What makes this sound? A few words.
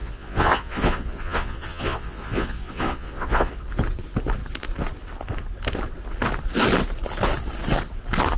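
footsteps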